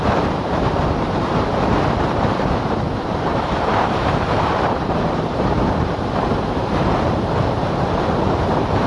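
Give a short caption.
Steady wind rush buffeting the microphone of a camera on a motorcycle riding at about 45 mph, with road noise mixed in.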